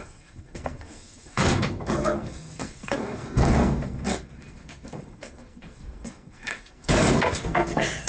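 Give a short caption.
A metal filing cabinet and other workshop gear being moved and set in place: irregular knocks and bangs.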